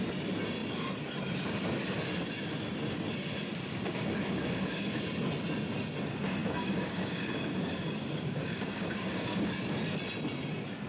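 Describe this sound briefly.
A train's railroad cars rolling past close by: a steady, loud rumble and clatter of steel wheels on rail, with some high wheel squeal running through it.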